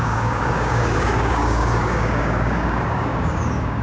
The Drive West Avenue Moorfield Moor Road South
Roadworks stop/start the traffic
A steady drift of people
from the coffee van
Rooftops of moss-grown tiles
A cupola
pagoda style
with a weathervane
England, United Kingdom, 19 February, 10:30